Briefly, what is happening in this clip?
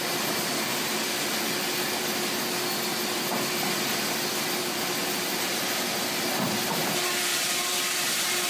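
Woodworking machinery and its dust-collection ducting running steadily in a lumber shop.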